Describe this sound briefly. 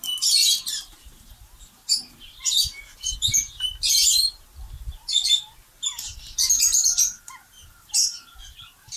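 Small birds chirping in quick repeated bursts, on and off throughout, with a faint low rumble underneath.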